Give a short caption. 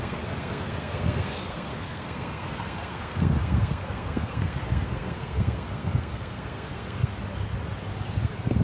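Wind buffeting a phone's microphone outdoors, a steady hiss broken by irregular low rumbling gusts.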